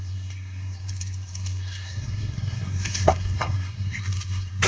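A few sharp clinks and knocks as a metal bowl of vegetables and a plastic seasoning cup are handled, over a steady low motor hum that becomes a louder, pitched engine drone about two seconds in.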